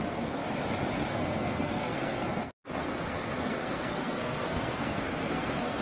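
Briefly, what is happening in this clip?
Muddy floodwater rushing across a road in a steady, loud hiss.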